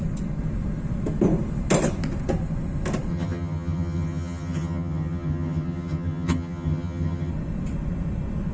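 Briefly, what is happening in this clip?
Steady low hum of a ship under way, heard from inside its cabin.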